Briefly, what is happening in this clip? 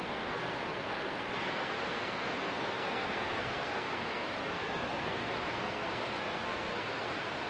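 Distant ocean surf: a steady, even wash of sound with no single wave break standing out.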